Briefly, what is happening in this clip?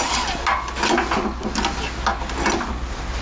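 Knocks and rattles.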